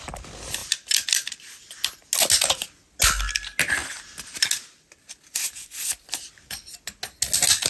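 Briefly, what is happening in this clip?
Toy foam-dart pistol being handled, loaded and fired over and over.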